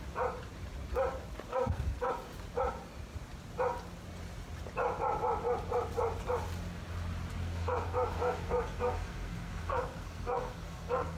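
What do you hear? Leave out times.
A dog barking repeatedly, sometimes one bark and sometimes quick runs of several barks, with pauses between. A low rumble runs underneath.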